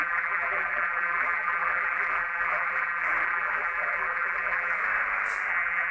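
Steady SSB receiver hiss from a homebrew BITX (Bixen) HF transceiver's speaker tuned to the 40 m band, with no station transmitting. The hiss is band-limited and even, and faint wavering traces of weak signals sit underneath it.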